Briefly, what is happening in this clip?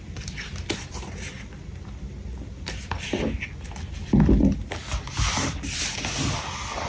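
Paper being handled and torn, quietly.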